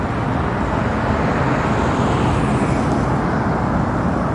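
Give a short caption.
Steady outdoor background noise of distant road traffic, swelling and fading as vehicles pass.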